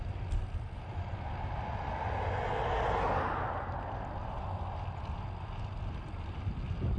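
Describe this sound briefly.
A motor vehicle passing.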